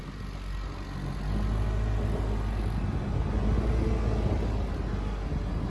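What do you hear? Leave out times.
Quad bike (ATV) engines running and revving unevenly while driving over soft sand.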